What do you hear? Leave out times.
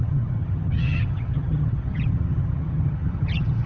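Javan mynas giving short, rising calls, about eight of them spaced irregularly through the stretch, over a steady low rumble.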